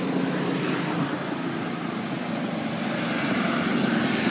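A motor engine running steadily and growing louder.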